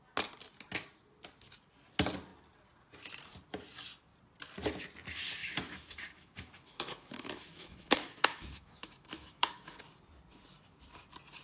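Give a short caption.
Thin plastic yogurt cup being broken and torn apart by hand along cuts melted with a soldering iron: irregular crackles, snaps and tearing.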